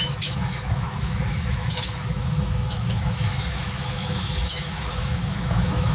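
Metal ladle stirring and scraping chicken pieces around a big iron wok as they stir-fry, with a light sizzle and a few short clinks over a steady low hum.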